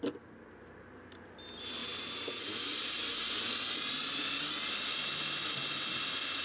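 Cordless power drill running a universal socket, whirring steadily for about five seconds as it unscrews a triangle-headed screw from a block of wood, then stopping just before the end.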